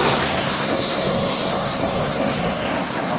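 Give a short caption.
Gas torch flame burning with a steady rushing hiss as it heats a steel locomotive tire ring to expand it for shrink-fitting.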